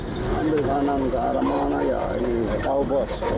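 A person talking, unclearly, over the steady low running noise of the moving vehicle.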